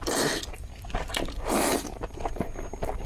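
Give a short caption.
Close-miked chewing and biting of braised fatty beef: a continuous run of wet mouth smacks and small crunches, with three louder breathy mouth noises in between.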